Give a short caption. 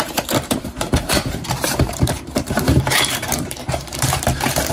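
Cardboard trading-card box being opened by hand, its flaps and inner tray pulled apart, and the foil-wrapped card packs inside rustling as they are handled, with many irregular clicks and crackles.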